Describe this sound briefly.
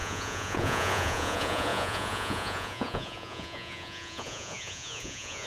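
Toyota Tundra pickup's engine idling steadily.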